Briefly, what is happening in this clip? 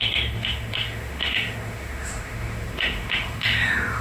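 Soft close-up clicks and taps, about a dozen in irregular clusters, with a faint falling squeak just after the last ones, over a low steady hum.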